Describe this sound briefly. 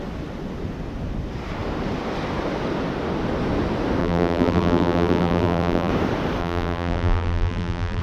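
Ocean surf breaking and washing up the beach, swelling and easing with each wave, with wind buffeting the microphone.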